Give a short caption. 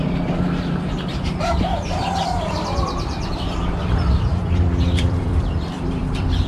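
Domestic pigeons cooing in their cages.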